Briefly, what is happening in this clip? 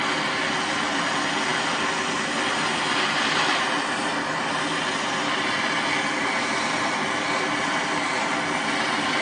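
Handheld gas torch burning with a loud, steady hiss while it preheats a copper piece in a graphite mold.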